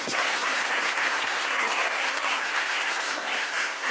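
Audience applauding: a steady patter of many hands clapping at once.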